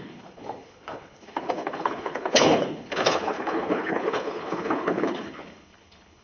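Vertical sliding chalkboard panels being pushed up in their frame: a rough rumbling scrape lasting about four seconds, with two sharp knocks near the middle.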